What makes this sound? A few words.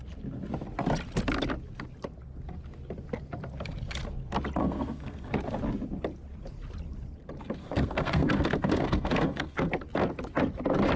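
kayak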